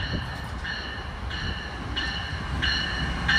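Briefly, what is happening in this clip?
Amtrak train hauled by an ACS-64 electric locomotive approaching and passing at speed.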